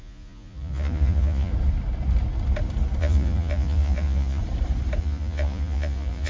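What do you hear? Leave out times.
A vehicle pulling away and driving on a woods road, heard from inside.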